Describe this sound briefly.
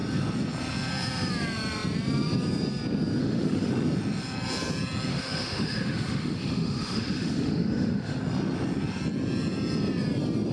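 Radio-controlled scale helicopter in flight, its motor and rotor whine repeatedly rising and falling in pitch as it turns and passes, over a steady rush of rotor noise.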